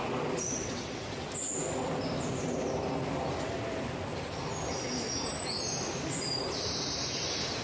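Steady outdoor background noise: a low rumble under a faint hiss, with no clear buzzard calls.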